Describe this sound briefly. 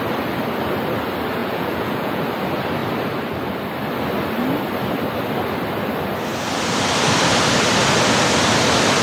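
Waterfall water rushing, an even, steady noise.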